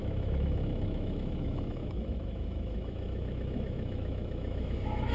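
Land Rover engine idling steadily, heard from inside the cab, a low even rumble.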